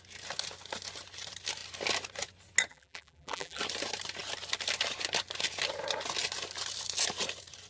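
A clear plastic zipper storage bag being handled and opened, crinkling and rustling in irregular bursts.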